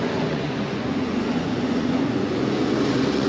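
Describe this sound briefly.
City street traffic.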